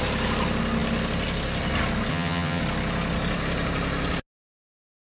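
Kubota compact tractor's diesel engine running steadily while the front loader works its grapple. The sound cuts off suddenly about four and a half seconds in.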